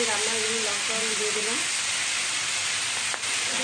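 Small pabda fish and vegetables frying in hot oil in a karai (wok), with a steady loud sizzle.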